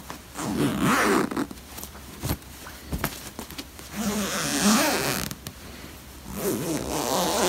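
Zipper on a foam-filled pillow's velour cover pulled along in three runs of about a second each, with fabric handling and small clicks between.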